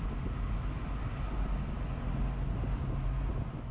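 An engine running at a steady speed, a continuous low hum with a rushing noise over it.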